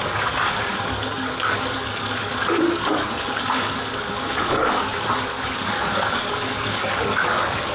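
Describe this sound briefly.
Water running into a bathtub as the tub is rinsed of cleaner, a steady rush with irregular splashes.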